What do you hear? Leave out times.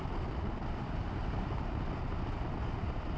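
A KTM 390 Adventure motorcycle being ridden at a steady speed, heard as an even rush of wind on the microphone over road and engine noise, with no breaks.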